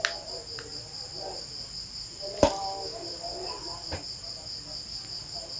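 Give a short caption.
Crickets trilling steadily in the background, with scattered sharp clicks and knocks from a ring light's plastic stand and parts being handled.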